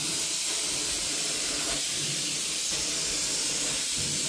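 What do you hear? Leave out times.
Hot water extraction carpet wand being stroked over carpet, its spray and suction making a loud, steady hiss.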